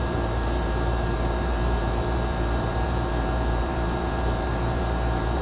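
York central air conditioner condenser running steadily, its outdoor fan and compressor making an even whooshing hum. The unit is freshly recharged after a microchannel condenser coil replacement and is running in while its charge settles.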